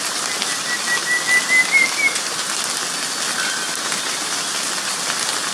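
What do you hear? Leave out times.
Steady rain hissing and pattering on forest leaves, with scattered drips.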